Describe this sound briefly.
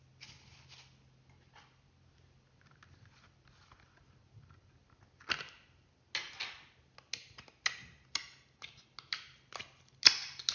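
Glossy glitter slime being squeezed and stretched by hand, giving irregular wet clicks and pops as trapped air bursts out of it. The clicks come in runs.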